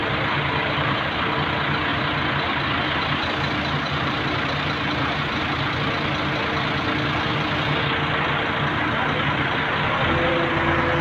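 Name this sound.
truck engine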